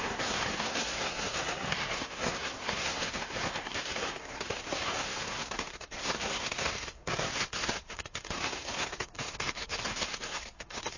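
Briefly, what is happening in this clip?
Several small strobe fireworks burning on the ground at once, lit together.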